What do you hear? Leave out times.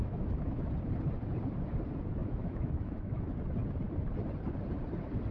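Motorcycle on the move, heard as a steady low wind rumble on the microphone over the engine note.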